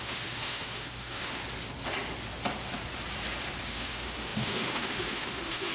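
A large plastic bag rustling and crinkling as crumbly, moist ramen dough is tipped from a noodle mixer's stainless trough into it, with a couple of light knocks and a steady low hum beneath.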